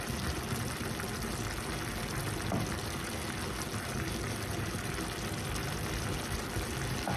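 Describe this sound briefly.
Chicken, vegetables and red wine simmering over a low gas flame in a stainless steel frying pan, a steady soft sizzle and bubbling.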